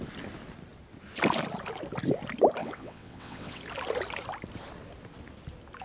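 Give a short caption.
Water splashing and sloshing in irregular bursts as a pirarucu is let go at the water's edge and thrashes off.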